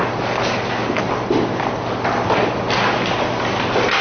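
Pages of a book being turned and handled: a string of short paper rustles and light taps.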